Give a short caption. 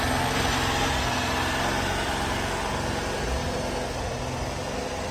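Honda Acty mini truck's small three-cylinder engine idling steadily.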